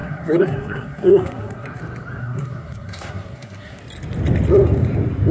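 Light metallic jingling close by, like keys or dog tags, over an outdoor background. There are a few short, faint barks from distant dogs, and a low rumble of traffic swells up about four seconds in.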